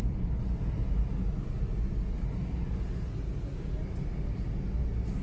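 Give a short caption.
Car cabin noise while driving on a highway: a steady low rumble of road and engine, with a couple of brief louder bumps.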